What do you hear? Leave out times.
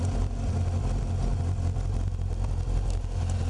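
Kawasaki inline-four motorcycle engine running under way, heard from an onboard camera with wind rush over the microphone.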